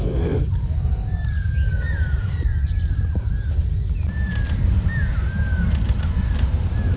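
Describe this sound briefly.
Small birds calling continuously.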